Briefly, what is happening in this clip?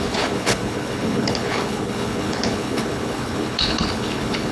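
Computer keyboard keys and mouse buttons clicking in scattered single presses and short clusters, over a faint steady hum.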